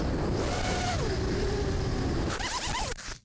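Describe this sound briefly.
FPV racing quadcopter's brushless motors and propellers whining, the pitch rising and falling with the throttle over a rush of wind, heard through the onboard action camera.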